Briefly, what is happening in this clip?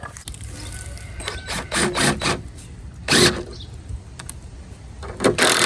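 DeWalt cordless impact driver driving screws into lumber.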